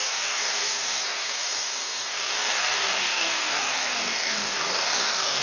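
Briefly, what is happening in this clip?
A shop vacuum starts up and runs steadily.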